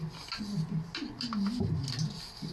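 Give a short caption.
A screwdriver backing the Phillips screws out of a plastic electrical wall socket, with scattered small clicks and scrapes of the metal tip and screws against the plastic and metal frame.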